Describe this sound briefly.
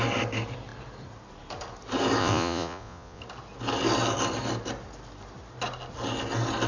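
A 5.5 mm round file rasping across the cutter tooth of a 3/8" saw chain in a filing guide, sharpening the tooth's cutting edge.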